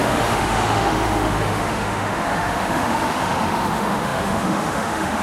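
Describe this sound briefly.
Jet engine roar of two military fighter jets flying over in formation: a steady rumble that swells and eases only slightly.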